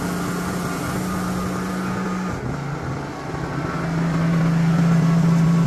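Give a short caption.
Honda gas engine of a Wood-Mizer LT40 band sawmill running steadily.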